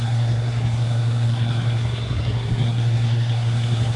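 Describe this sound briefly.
Steady low drone of military vehicle engines running.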